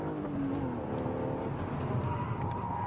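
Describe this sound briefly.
BMW E36 328i's straight-six engine heard from inside the cabin at track pace, its revs climbing and falling with gear changes and braking. Tyres squeal with a wavering whine through the corners at several points.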